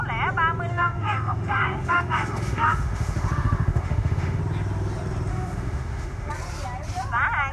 Speech > Solo speech
Woman sell stuff. Record use iPhone 7 Plus smart phone 2026.01.12 16:43